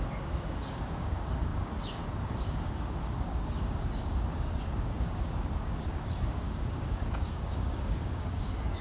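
Scattered short, high bird chirps, a dozen or so at uneven intervals, over a low steady background rumble.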